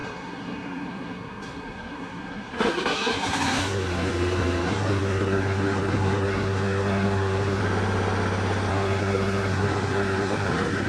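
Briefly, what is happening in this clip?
Suzuki Address V50 scooter's 49cc fuel-injected engine running steadily.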